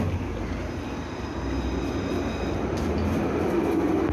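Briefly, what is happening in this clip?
Low-floor electric tram pulling into the stop: a steady rumble that swells as it rolls past and slows, with a faint high whine from its motors.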